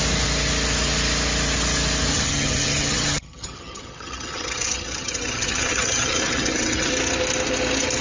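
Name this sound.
floor stripper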